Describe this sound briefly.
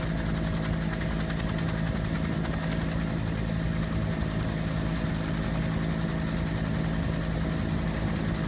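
Bell UH-1 Huey helicopter in flight, heard from inside the cabin: its turbine engine and two-bladed main rotor make a loud, steady drone.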